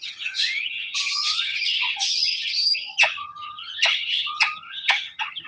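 Rose-ringed parakeet chatter: a dense stream of chirps and squawks broken by several short rising whistles, with a few sharp clicks, the loudest about two and a half seconds in.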